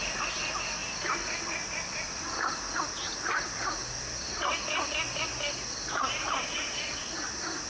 TaoMi River, Puli Township - Frogs sound
Dogs barking, Frogs chirping
Zoom H2n MS+XY